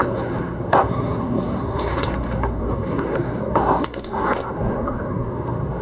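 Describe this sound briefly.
Clear plastic blister packaging and small toy parts being handled: scattered light clicks and crinkles.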